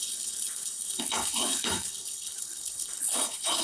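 Mini cheese dosas sizzling on a hot tawa, a steady frying hiss, with a few short scrapes and a sharp click of a utensil against the pan.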